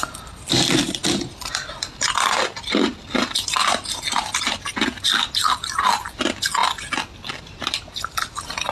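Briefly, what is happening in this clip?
Hard clear ice balls being bitten and chewed: a steady run of sharp crunches and cracks as the ice breaks between the teeth.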